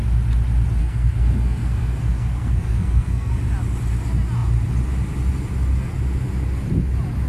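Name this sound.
boat engine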